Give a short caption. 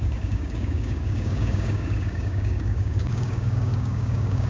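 A vehicle engine running steadily at low revs.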